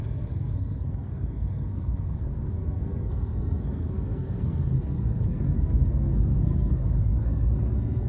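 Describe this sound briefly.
Car driving along a city street.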